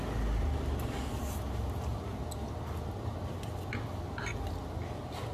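Eating sounds: noodles being chewed and slurped, with a few short clicks of a metal spoon and fork against the plate, over a low steady background rumble.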